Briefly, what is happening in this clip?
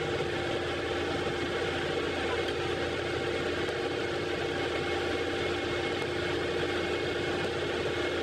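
Vehicle engine idling steadily with a constant hum.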